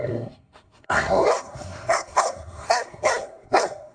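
Small fluffy white dog growling briefly, then after a short pause giving a run of short, high yapping barks, about five in quick succession.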